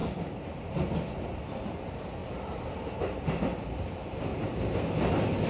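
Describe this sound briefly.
Keio 9000 series commuter train running, heard from inside the passenger car: a steady low rumble of wheels on rail.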